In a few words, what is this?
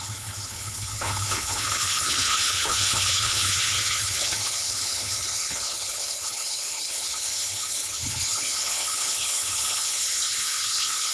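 frying food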